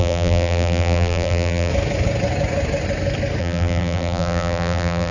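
Off-road 4x4 engine idling steadily, with a constant mid-pitched hum.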